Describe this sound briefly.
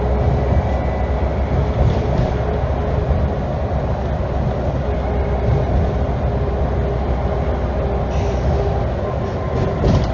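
Scania N94UD double-decker bus heard from inside the upper deck while under way.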